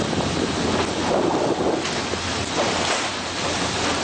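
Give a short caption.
Steady rushing noise with a low hum underneath: a vehicle on the move, its engine and road noise mixed with wind buffeting the microphone.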